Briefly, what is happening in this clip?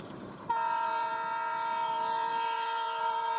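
Horn of a WDM-3D ALCO diesel locomotive.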